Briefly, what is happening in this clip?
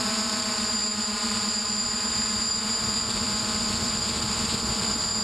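A hexacopter's electric motors and propellers whining steadily, heard from a camera on the craft.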